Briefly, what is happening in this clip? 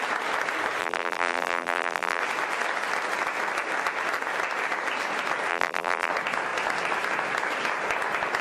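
Audience applauding: a few first claps.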